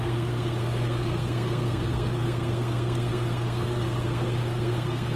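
Steady low hum with a hiss from aquarium fish-room equipment, unchanging throughout.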